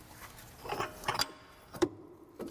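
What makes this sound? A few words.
air hammer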